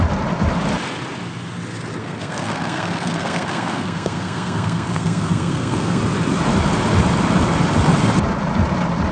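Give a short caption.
Heavy rain drumming on a car's windshield and roof, heard from inside the car, mixed with the rush of muddy floodwater.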